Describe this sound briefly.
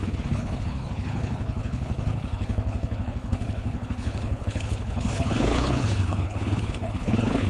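Dirt bike engine running at low revs on a steep downhill trail, its pitch rising and falling as the throttle is worked, with knocks and rattles from the bike over the rough ground.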